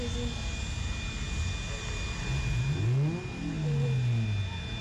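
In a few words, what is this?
race car engine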